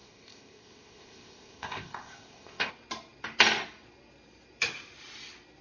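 Metal bench scraper scraping and knocking on a wooden butcher-block board as it works a pile of riced potatoes. It makes about five short strokes, starting about two seconds in, and the loudest comes a little past halfway.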